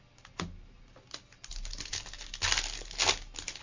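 Foil wrapper of a Panini Select basketball card pack being torn open and crinkled. A single tap comes first; the crackling starts about two seconds in and is loudest near the end.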